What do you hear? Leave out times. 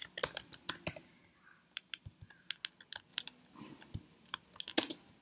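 Typing on a computer keyboard: sharp key clicks in short bursts with pauses between them.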